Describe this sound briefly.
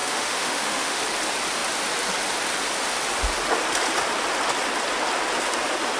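Flowing river water rushing steadily.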